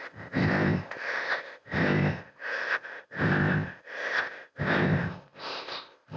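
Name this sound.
breathing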